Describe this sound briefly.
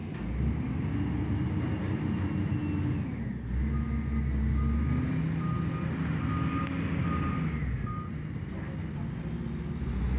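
Kalmar reach stacker's diesel engine running and revving up and down as it handles a tank container.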